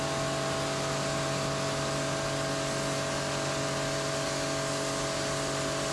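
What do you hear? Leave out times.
Bormann Pro BPW 5000 pressure washer running with the spray on: a steady motor hum under a loud hiss of the water jet.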